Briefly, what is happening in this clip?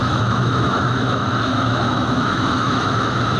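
ATR 72-600 turboprop landing and rolling out on the runway.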